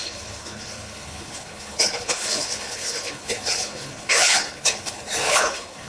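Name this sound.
ladle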